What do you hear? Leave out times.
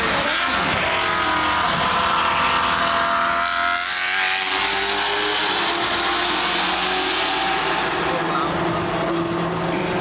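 Nissan GT-R's twin-turbo engine heard from inside the car while driving.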